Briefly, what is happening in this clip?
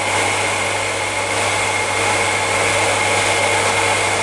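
Steady hum of powered-up bench test instruments: cooling fans running with a low mains hum and a couple of thin, steady whines.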